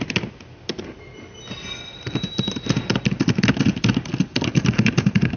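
Rapid, irregular clicks and taps close to the microphone, sparse at first and then denser and louder from about halfway through. A faint high steady tone sounds for about a second a little after a second in.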